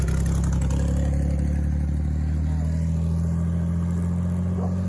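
Engine of an open-top jeep-style vehicle running loud and low, its note rising slightly in pitch as it pulls away down the road.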